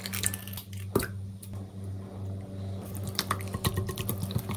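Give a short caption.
Kitchen mixing sounds in glass bowls: scattered clicks and scrapes as a wire whisk beats eggs and wet ingredients.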